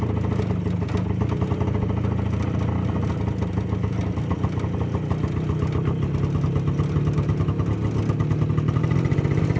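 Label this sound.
engine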